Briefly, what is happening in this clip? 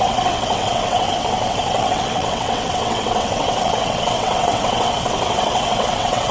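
Air compressor running steadily, feeding a gravity-feed spray gun that hisses as it sprays paint. There is a constant high whine over the hiss.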